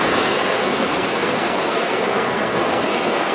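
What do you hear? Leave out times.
Shallow river water rushing steadily over a ford.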